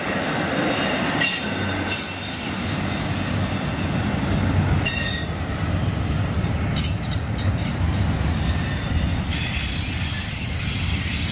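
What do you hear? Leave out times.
Double-stack intermodal freight cars rolling past on steel wheels: a steady low rumble of wheels on rail. Thin high wheel squeal comes and goes over it, and scattered sharp clacks ring out as the cars pass.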